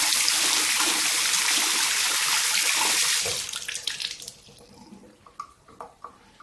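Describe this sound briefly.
Bathroom mixer tap running into a washbasin.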